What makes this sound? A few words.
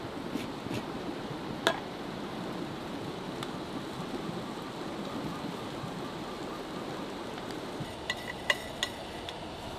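spoon and bowl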